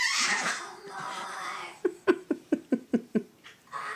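A person's voice: a breathy sound at the start, then about two seconds in a quick run of about eight short syllables, each falling in pitch, like giggling or a playful animal voice for a puppet.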